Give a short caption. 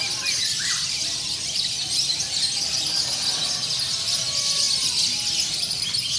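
Chorus of many caged songbirds of mixed species singing and chirping at once: a dense, unbroken high twittering with scattered clearer whistled notes rising and falling beneath it.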